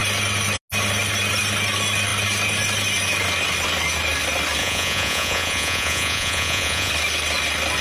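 Truck-mounted DTH water well drilling rig running under load: a steady engine drone under a loud hiss and rattle of compressed air flushing cuttings and dust out of the borehole as the down-the-hole hammer drills. The sound cuts out for an instant about half a second in.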